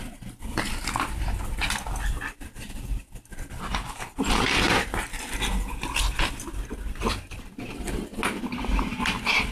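A Bengal kitten in a plastic cone collar eating from a small cup: small wet chewing and lapping clicks, with the cone knocking and rubbing against the cup. A louder scuffing rush comes about four and a half seconds in.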